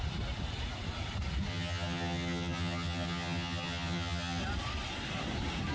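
Indistinct voices, too faint to make out, over a steady low outdoor rumble.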